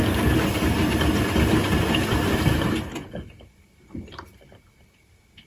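Electrolux EWC1050 washing machine running its final rinse, the drum turning with water sloshing. It stops about three seconds in, leaving only a few faint clicks.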